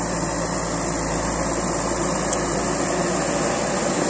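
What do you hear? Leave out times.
JCB 3DX backhoe loader's diesel engine running steadily under work as the machine pushes soil with its front loader bucket and drives about.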